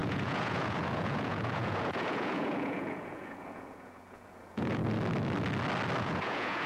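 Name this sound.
artillery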